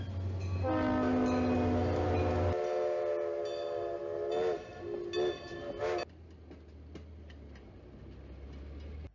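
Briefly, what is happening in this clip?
Diesel locomotive air horns in a series of short cuts: first the loud rumble of a passing locomotive.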